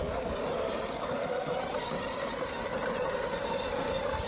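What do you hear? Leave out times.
Traxxas X-Maxx RC truck's electric drivetrain whining as it pushes a manual reel mower through grass, the mower's reel blades spinning, loud and steady.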